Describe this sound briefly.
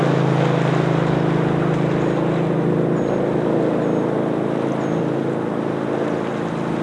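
Motorboat engine running steadily, with wind noise over the microphone.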